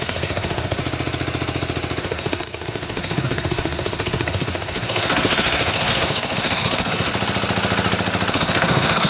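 KTM Duke 125's single-cylinder four-stroke engine idling steadily with a fast, even pulse, running after its alternator cover gasket was replaced. It gets louder and brighter about five seconds in.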